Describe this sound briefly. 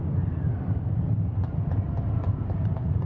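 A steady low rumble of distant city noise.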